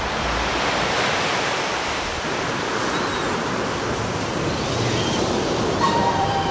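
Steady rushing water noise with no clear rhythm, the kind heard on underwater dive footage. A few steady tones come in near the end.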